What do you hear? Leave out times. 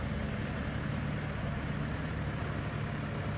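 Diesel farm tractor engines running steadily at low speed as a tractor drives slowly past.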